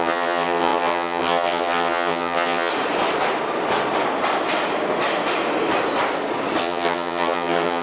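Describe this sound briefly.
New York City subway train running into and through an underground station.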